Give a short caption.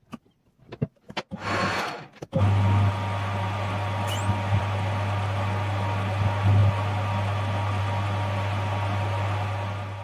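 Metal lathe running while a drill bit in the tailstock chuck bores into a spinning stainless steel cylinder-liner blank.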